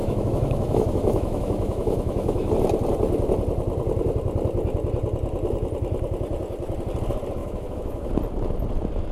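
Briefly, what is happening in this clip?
Motorcycle engine running steadily while the bike is ridden, its firing pulses rapid and even.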